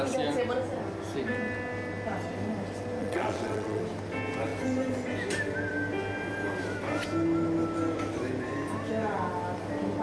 eating at Da Vittorios
sittting at Da Vittorios restaurant, a small hole-in-the-wall near piazza cosimato, and enjoying the food and conversation